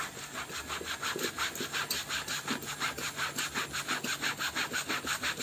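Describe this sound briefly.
Hand-scrubbing a soapy football jersey with a nylon scrubbing net in hot soapy water.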